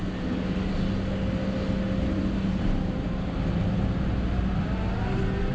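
Hidromek 220 LC excavator's diesel engine running steadily under load, heard from inside the cab, while the bucket digs and lifts a load of soil. A fainter whine shifts in pitch about four and a half seconds in, as the loaded boom rises and swings.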